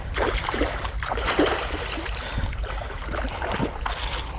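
Shallow seawater splashing and sloshing in short, uneven surges as a hooked giant trevally is brought into the shallows and a person wades beside it, with wind rumbling on the microphone.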